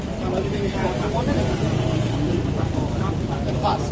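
Several people talking in the background over a steady low rumble of street traffic.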